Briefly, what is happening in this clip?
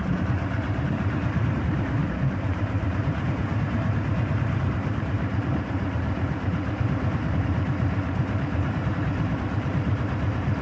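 2001 Yamaha OX66 225 HP V6 two-stroke outboard running steadily at idle, its lower unit sitting in a tub of fresh water during a test run of the cooling system.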